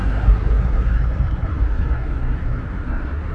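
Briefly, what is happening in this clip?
City street ambience: a steady wash of road traffic from cars passing along a busy road.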